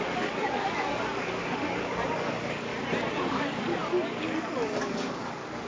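Crowd hubbub: many voices talking at once around the microphone over a steady bed of city street noise.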